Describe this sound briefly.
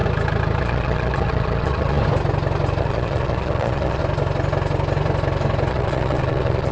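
A large engine idling steadily, with its energy low and even.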